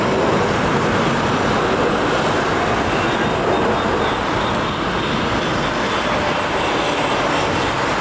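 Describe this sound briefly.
Loud, steady jet roar from a Boeing 737's twin engines as the airliner climbs away after takeoff.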